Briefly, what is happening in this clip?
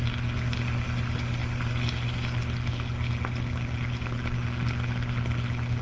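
Peter Davey heater running on mains power, drawing about 7.5 amps.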